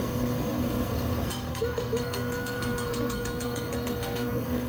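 Steady hiss of a hot teppanyaki griddle and the steaming onion volcano, then from about a second and a half in a rapid, evenly spaced clacking of metal spatulas tapped on the griddle, the hibachi chef's 'train' sound, with a steady high tone over the middle of it; the clacking stops shortly before the end.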